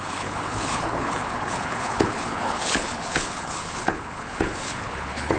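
Meat cleaver chopping through a grilled chicken on a thick wooden chopping block: about six sharp, irregular chops in the second half, over a steady background of street noise.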